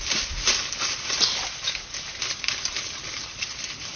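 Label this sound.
rustling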